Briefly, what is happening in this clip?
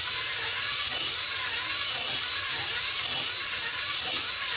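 Electric drill running a cylinder hone in the oil-coated bore of a Kohler KT17 cylinder, a steady whine with the scraping of the hone stones on the bore wall as it is worked up and down to put a cross-hatch in the bore.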